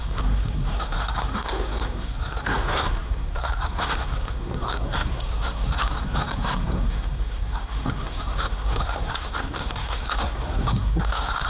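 MoYu AoChuang GTS 5x5 M speedcube being turned very fast by hand: a dense, continuous run of small plastic clicks and clacks as its layers snap round.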